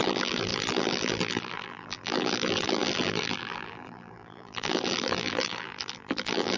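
Union Civil War repeating gun firing shots in quick groups, each shot followed by a long echo. New groups of shots start a little past two seconds and again near five seconds.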